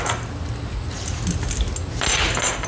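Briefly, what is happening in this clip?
Metal chain-link dog collar clinking and jangling in irregular bursts as a Rottweiler moves its head against a wooden floor while working at a toy.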